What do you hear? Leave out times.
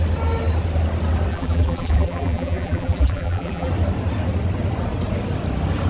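Street traffic with a steady low engine rumble.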